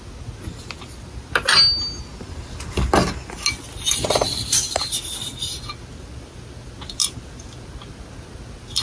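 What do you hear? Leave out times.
Brass parts of an SVEA No.100 stove being handled.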